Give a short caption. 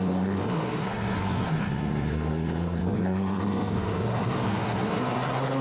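Car engine accelerating under load.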